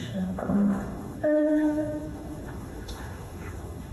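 A woman's short hums and murmurs. The longest is held at a steady pitch for about a second.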